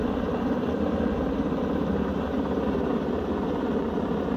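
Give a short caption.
Helicopter hovering overhead with a load on a long line: a loud, steady drone of rotor and turbine engine whose pitch drifts slightly up and down.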